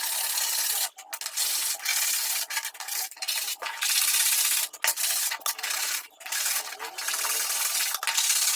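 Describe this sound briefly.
A flat hand file rubbed back and forth over the edges of a small wooden phone-stand piece.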